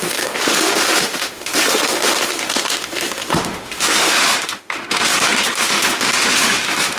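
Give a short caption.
Plastic bags of frozen dumplings crinkling and rustling as they are handled, in a dense run of irregular crackles and clicks.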